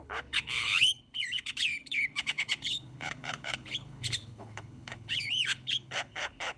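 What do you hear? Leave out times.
Young male Javan myna singing a long, busy run of squawks, whistled notes and rapid clicking chatter.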